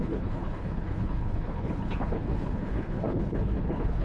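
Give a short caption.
Passenger train running along the track, heard from on board: a steady rumble of wheels on rails with scattered clicks and knocks from the rail joints.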